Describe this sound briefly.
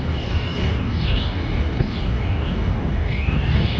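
Steady rushing hiss of a small forest stream with birds calling and chirping over it in short repeated phrases, some rising and some falling in pitch.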